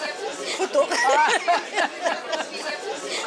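Speech: a close voice talking over the chatter of a crowd of guests, loudest about half a second in.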